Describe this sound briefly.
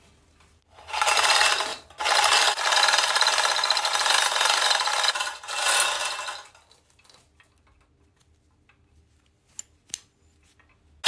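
A power tool running in two long stretches.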